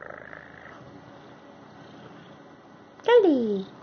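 A cat purring steadily, then about three seconds in giving one loud, short meow that falls in pitch. A brief rustle comes at the start.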